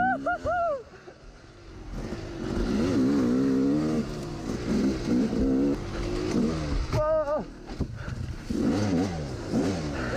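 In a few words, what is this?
dirt bike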